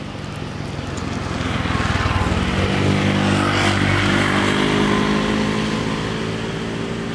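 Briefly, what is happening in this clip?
A car driving past on the road.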